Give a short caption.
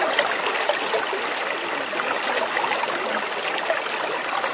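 A small mountain stream running over stones, a steady rushing of water.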